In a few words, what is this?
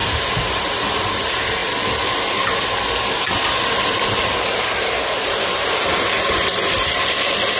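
pouring water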